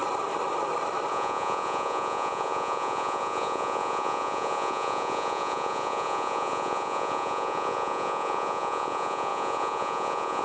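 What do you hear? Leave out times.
Steady hissing roar of a propane burner heating the hot tube of a 1905 Reid two-cycle oilfield engine.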